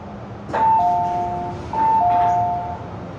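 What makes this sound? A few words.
chime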